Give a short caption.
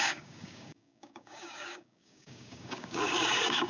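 Woodworking at a bench.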